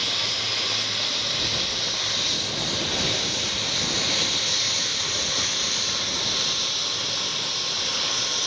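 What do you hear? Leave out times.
Helicopter running on the ground with its main rotor turning: a steady rush of rotor and engine with a thin high whine on top.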